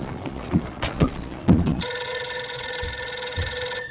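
Telephone bell ringing for about two seconds, starting about two seconds in and cutting off sharply. It is preceded by a few clicks.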